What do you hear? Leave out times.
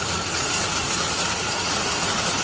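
Cable-drive die grinder spinning a single-cut burr, cutting into the aluminium port bowl of a Toyota 2JZ-VVTi cylinder head.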